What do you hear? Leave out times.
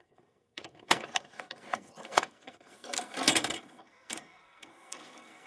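Videocassette machine mechanism clicking and clunking.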